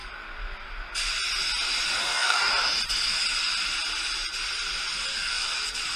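ITALCO Shine 1 HVLP gravity-feed paint spray gun hissing steadily as it atomizes paint. The hiss eases off for about a second near the start, then resumes.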